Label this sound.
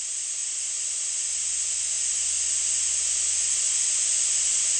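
static hiss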